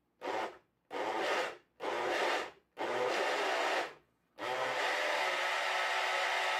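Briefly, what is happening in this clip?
A JML personal bottle blender pulsed in about seven short bursts that grow longer.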